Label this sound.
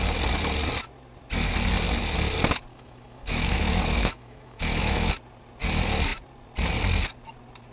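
tufting gun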